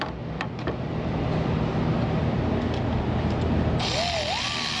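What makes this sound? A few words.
power tool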